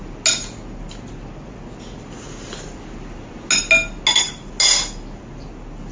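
Spoon and chopsticks clinking against a ceramic noodle bowl while eating. One ringing clink comes about half a second in, then a quick run of about five clinks around three and a half to five seconds in, the last the loudest.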